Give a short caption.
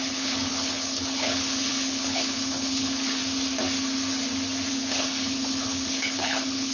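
Diced chicken and shredded carrots sizzling in ghee in a metal wok while a slotted metal spoon stirs and scrapes against the pan, giving scattered clicks. A steady low hum sits underneath.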